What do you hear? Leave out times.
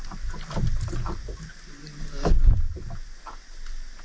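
Sea water sloshing against a small fishing boat, with irregular low thumps and knocks.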